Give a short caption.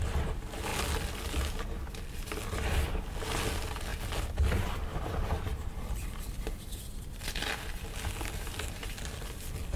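Hands squeezing and crumbling dry gym chalk, powder and broken blocks, making a steady soft crunching and crumbling, with a few louder crunches now and then.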